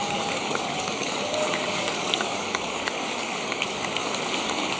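Audience applauding steadily, a fairly faint even noise of many hands clapping with a few sharper single claps.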